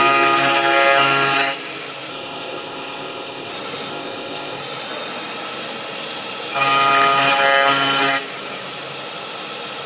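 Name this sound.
CNC router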